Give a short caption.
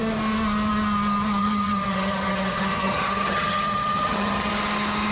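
Yamaha KT100 two-stroke kart engine running at high revs under racing throttle.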